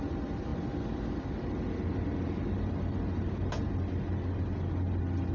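Car driving steadily along an open road: a steady low engine and road hum with tyre noise. A single sharp click about three and a half seconds in.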